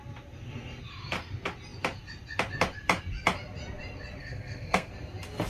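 Dishes and cutlery clinking: a string of sharp clicks and knocks, bunched about one and a half to three and a half seconds in with another near the end, over a low steady hum.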